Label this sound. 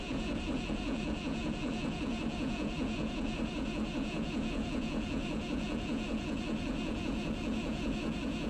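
diesel engine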